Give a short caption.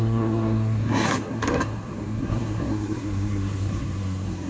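Toyota Camry engine heard from inside the cabin, revving hard under full-throttle acceleration. The pitch climbs.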